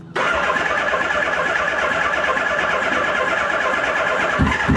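Suzuki GS550 inline-four being cranked on its electric starter with the choke on. The starter's steady whine cuts in suddenly about half a second in, and near the end the engine's compression strokes join as a low, even pulsing at about four to five a second.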